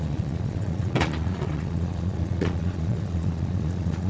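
A steady low engine rumble, with two short sharp knocks about a second and two and a half seconds in.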